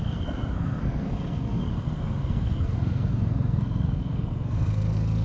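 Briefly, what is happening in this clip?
Street traffic noise from scooters and cars passing close by, heard from a bicycle.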